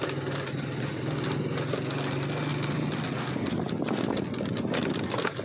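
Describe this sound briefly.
A small motorcycle engine running steadily while the bike rides along, mixed with rushing wind and crackling road noise on the microphone.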